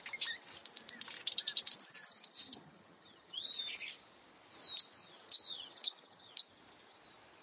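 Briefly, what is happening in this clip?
Three birds in turn. First a common tailorbird sings a fast run of sharp, high down-slurred notes.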